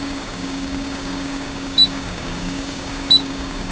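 Two short, high beeps from the Brother SE425 embroidery machine's touch-panel keys, about a second and a third apart, over a steady low hum.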